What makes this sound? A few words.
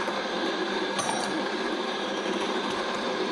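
coffee grinder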